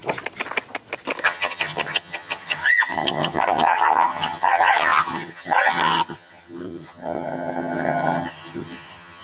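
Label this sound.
dog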